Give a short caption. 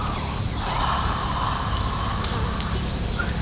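Insects buzzing in several bouts over a steady low rumble of background noise.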